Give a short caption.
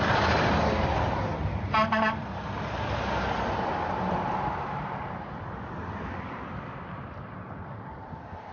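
Big trucks passing close at highway speed, their engine and tyre noise swelling and fading, with truck horn blasts.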